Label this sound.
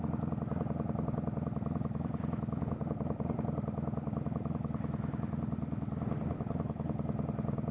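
motorcycle engine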